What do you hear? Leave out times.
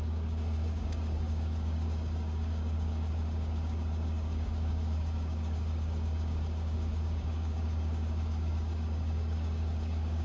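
Robinson R44 helicopter's piston engine and rotor running steadily at ground idle, a loud, even, low drone heard inside the cabin.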